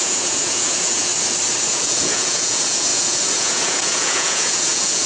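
Steady, quiet hiss of background noise with no distinct events.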